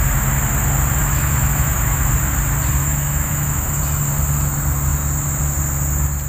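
Insects chirring steadily in a high, unbroken tone from the riverside vegetation, over a low steady hum.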